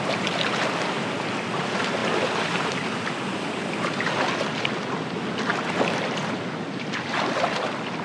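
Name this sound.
rowboat oars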